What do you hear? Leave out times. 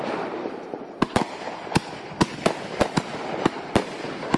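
Aerial fireworks going off in quick succession: dozens of sharp bangs and pops over loud crackling hiss.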